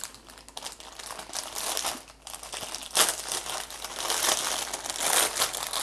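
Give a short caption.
Clear plastic bag of diamond painting drill packets crinkling as it is handled.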